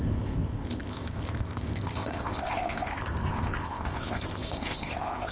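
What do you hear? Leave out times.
Soapy water pouring into a wax melter's tank of hot melted wax.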